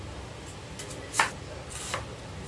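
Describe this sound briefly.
A stream of water pouring into a clear glass cooking pot.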